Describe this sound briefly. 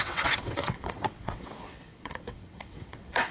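Plastic DVD case and its paper insert being handled.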